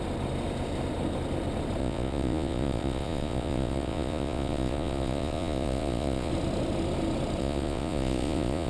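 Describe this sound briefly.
Front-discharge concrete mixer truck's diesel engine running steadily as the truck pours concrete down its chute.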